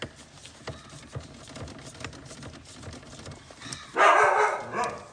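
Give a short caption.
Scattered clicks and knocks of the old gear knob being worked loose on a manual gear lever.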